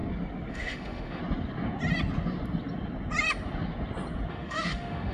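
Freight train wagons rolling past at a distance, a low steady rumble. Over it, a short high call repeats about every second and a half.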